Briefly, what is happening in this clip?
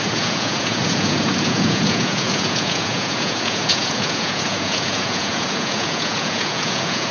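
Steady rain: an even hiss with a few sharp ticks of drops landing close by.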